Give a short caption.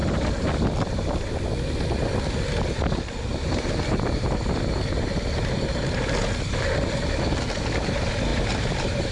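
Wind rushing over the camera microphone, mixed with the tyres of a mountain bike rolling fast down a dry dirt trail.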